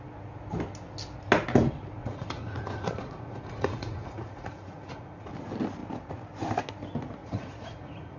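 Cardboard microphone packaging being handled: a white inner box slid out of its printed cardboard sleeve, with scattered scrapes, taps and light rustles. The loudest knock comes a little after a second in.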